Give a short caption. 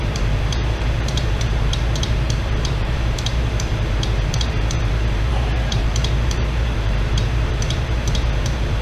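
Computer mouse clicking, faint and irregular, over a steady low hum.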